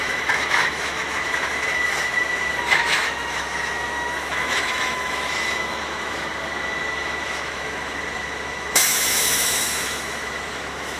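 Grapple crane on a bulk trash truck running as the boom swings: a steady mechanical whir with a thin, steady high whine. A sudden loud hiss breaks in about eight and a half seconds in and fades over a second or so.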